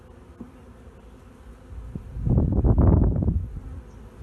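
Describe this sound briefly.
Honeybees buzzing around an open hive.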